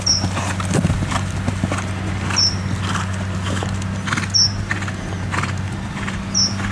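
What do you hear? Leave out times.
Hoofbeats of a ridden horse trotting on the soft surface of an outdoor dressage arena: dull, irregular thuds.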